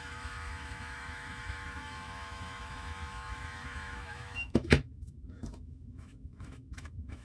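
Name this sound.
hair clippers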